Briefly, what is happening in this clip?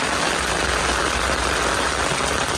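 Heavy rain falling steadily: a dense hiss of countless drops.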